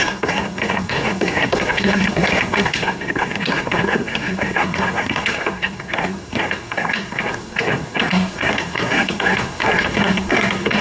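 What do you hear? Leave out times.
Socket ratchet clicking as the bolts that join the two halves of a C3 Corvette front brake caliper are turned out.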